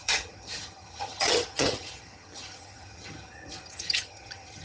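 A hand stirring shredded potato in a bowl of salted water, with a few short splashes and wet squelches.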